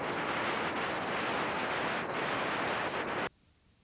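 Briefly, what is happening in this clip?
Loud steady hiss of static from a blank stretch of VHS tape.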